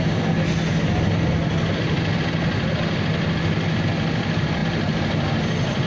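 An engine idling steadily, a constant low hum over even background noise.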